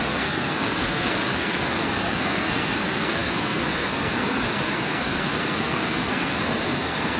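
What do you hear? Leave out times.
Waterfall and whitewater rapids rushing steadily, an even, unbroken rush of water.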